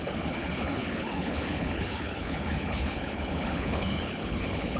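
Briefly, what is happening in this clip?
A freight train of tank wagons passes through at speed.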